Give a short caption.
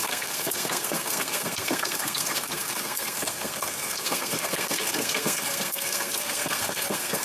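Scattered small metallic clicks and scrapes of a flathead screwdriver backing out the cover-plate screws on a Sherwood raw-water pump.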